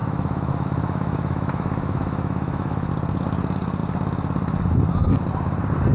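Wind buffeting the action camera's microphone: a steady low rumble with a fast flutter, swelling into a stronger gust a little after four and a half seconds in. A single sharp click comes at the peak of that gust.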